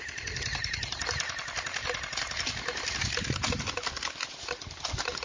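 Gel blasters firing in rapid bursts: fast runs of light clicking shots, with sharper single cracks scattered throughout.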